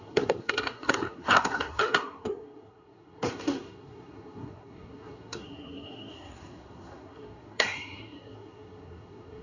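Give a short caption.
Metal kitchen utensils clinking and knocking: spoons and steel dishes handled over a metal pot.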